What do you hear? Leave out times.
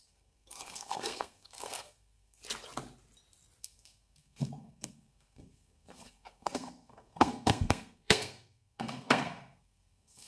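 Hands squeezing, stretching and poking a large batch of slime with foam beads mixed in: a series of short squishing and crackling sounds one after another.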